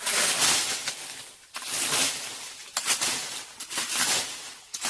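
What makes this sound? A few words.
scraping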